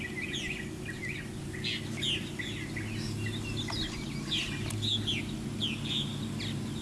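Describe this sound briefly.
Birds calling.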